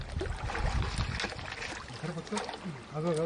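Water sloshing and splashing with scattered knocks as a hooked fish is played on a rod in shallow water. A little past halfway a voice calls out in a drawn-out, wavering cry.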